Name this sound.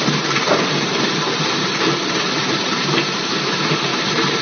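wood-chip conveyor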